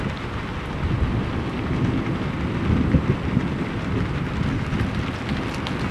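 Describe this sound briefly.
Steady rain with low rolling thunder.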